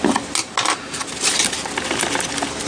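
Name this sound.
handling noise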